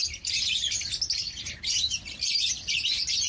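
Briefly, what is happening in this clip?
A flock of lovebirds chattering, many high chirps and twitters overlapping in a continuous din that eases off briefly a few times.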